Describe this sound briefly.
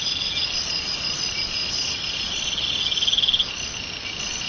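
Chorus of night insects: steady, rapid cricket-like trills.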